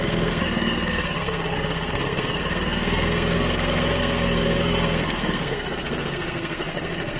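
Tohatsu Sail Pro 6 four-stroke outboard running starved of fuel, its fuel line disconnected so that it runs the carburetor dry. Its speed swells and sags as the choke is worked, then it dies away at the end as the last gas runs out.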